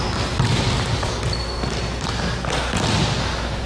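Basketballs bouncing and being caught on a hardwood gym floor: a few scattered thuds, the loudest about three seconds in, echoing in the gym.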